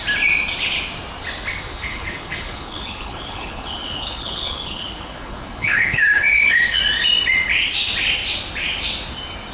Pszczelnik Park, Siemianowice Śląskie, Polska - Morning birds
Birds in the park.
Tascam DR-100 (UNI mics)
Siemianowice Śląskie, Poland, 1 May 2019